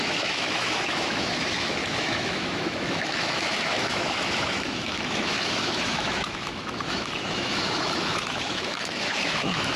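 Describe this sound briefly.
Steady wind buffeting the microphone, with sea surf washing against the rocks of a jetty.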